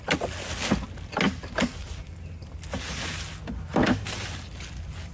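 Unboxing handling noise: cardboard and plastic wrapping rustling, with several sharp clicks and knocks, the loudest about three and a half seconds in, as a portable power station is lifted out and its hinged carry handles are gripped and moved.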